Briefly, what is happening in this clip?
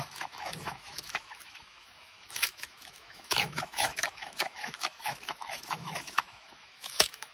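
Giant panda biting and chewing butternut squash: runs of rapid crunching separated by short pauses between bites.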